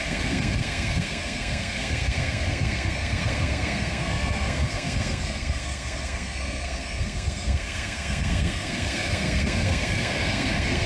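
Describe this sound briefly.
Sea waves surging against and washing around offshore rocks: a continuous surf rush that swells and eases as the waves break. Wind buffets the microphone, adding a low, uneven rumble underneath.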